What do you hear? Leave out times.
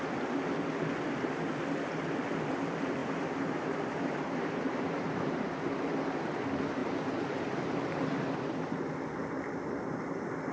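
A steady, even rushing noise; no bird calls stand out.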